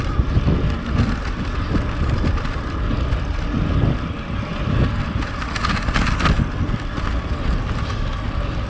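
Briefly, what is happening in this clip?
Riding noise from an electric mountain bike in motion: wind rumbling on the microphone and tyres on the trail, with a faint steady whine throughout.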